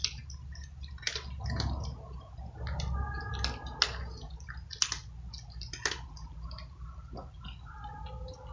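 Cats crunching dry kibble: irregular wet clicks and crunches of several cats chewing at once. A faint pitched call sounds briefly twice, around the middle and near the end.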